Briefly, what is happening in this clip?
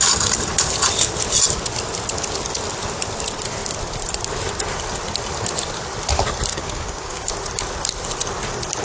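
Lump charcoal burning in a clay charcoal stove, crackling and popping with irregular sharp ticks, while a brush cutter muffler heats on it to burn off carbon.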